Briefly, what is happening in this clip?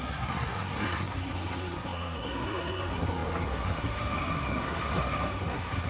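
City traffic heard from a moving two-wheeler: a steady low rumble of the ride and road.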